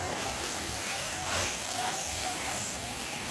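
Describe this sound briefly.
Slot cars racing on a large banked track: the high whine of their small electric motors rising and falling through the corners.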